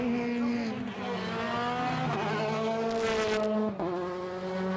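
Rally car engine accelerating hard, its note climbing and dropping sharply at gear changes, about a second in and again about four seconds in. A short burst of hiss comes a little after three seconds in.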